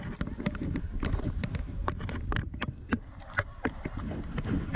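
Irregular clicks and knocks from climbing hardware and wooden footholds on a treetop rope course, over a steady low rumble of wind buffeting the microphone.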